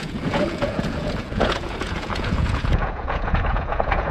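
Mountain bike descending a dirt forest trail: tyres crunching over dirt, roots and leaves, with many quick knocks and rattles from the bike over the bumps and a steady low rumble of wind on the microphone.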